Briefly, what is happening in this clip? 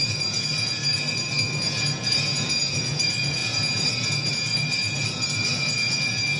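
Temple bells ringing without pause during aarti: a steady high ringing over a dense, busy low din, with no let-up.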